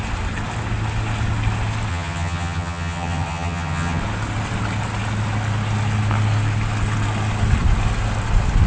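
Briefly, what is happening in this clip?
A steady low motor hum with wind buffeting the microphone.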